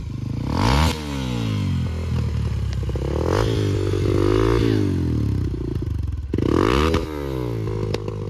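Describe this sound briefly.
Hero Xpulse 200's single-cylinder engine, fitted with a Norifumi Noctus T5 aftermarket exhaust, revved in repeated throttle blips, each rising and falling in pitch.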